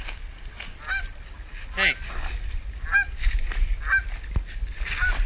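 Geese honking: a series of short honks, about one a second.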